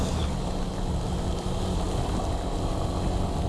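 Motorcycle engine running steadily at cruising speed, heard from the rider's seat, with a rough rumble of wind and rain noise over the microphone.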